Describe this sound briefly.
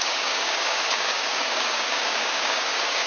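Soft, steady rainfall: an even hiss of rain with a fine patter of individual drops, unchanging throughout.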